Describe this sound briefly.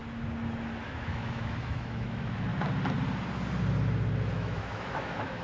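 Road traffic at an intersection.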